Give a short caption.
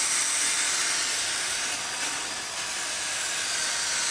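Electric drill spinning a P800-grit sanding disc on a foam interface pad, wet-sanding a plastic headlight lens.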